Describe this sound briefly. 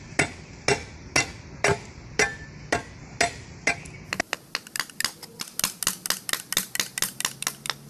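Knife blade chopping and splitting bamboo.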